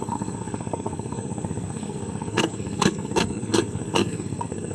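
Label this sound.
insects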